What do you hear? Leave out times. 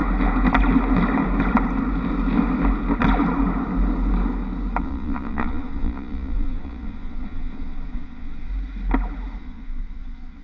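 Wind rumble and running noise on a camera on the roof of a moving trolleybus, next to the trolley poles on the overhead wires, with scattered sharp clicks and knocks.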